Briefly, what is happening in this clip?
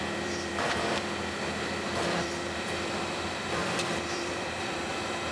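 CNC machine tools running: a steady machine hum and whine with the hiss of cutting and coolant. The sound changes in segments.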